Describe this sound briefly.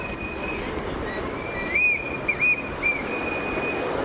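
A whistle blown as cars pass: a held shrill tone.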